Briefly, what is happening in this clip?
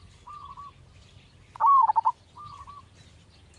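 Zebra dove (perkutut) cooing.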